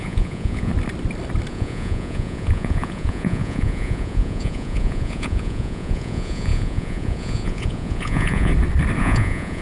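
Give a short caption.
Shallow water sloshing and lapping around a wading angler, with scattered splashes from a small hooked fish thrashing at the surface.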